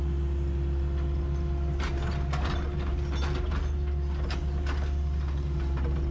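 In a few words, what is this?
excavator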